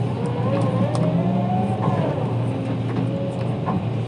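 Hydraulic excavator's diesel engine running steadily, heard from inside the operator's cab. Over it a hydraulic whine rises in pitch over the first two seconds and then falls away as the arm and bucket work the soil.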